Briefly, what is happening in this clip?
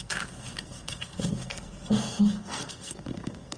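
Sheets of card stock being handled, slid together and pressed flat by hand on a wooden tabletop: soft rustling and scraping with a few sharp taps.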